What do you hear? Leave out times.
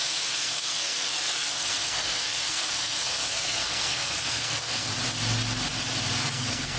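Browned chicken and pork sizzling loudly in a hot pot as dark sauce is poured over them, a steady hiss of frying and steam.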